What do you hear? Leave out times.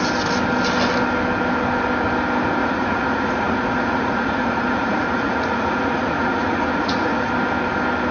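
Engine lathe running at low spindle speed, a steady hum and gear whine with several held tones, while a carbide threading insert cuts a 1.5 mm pitch thread.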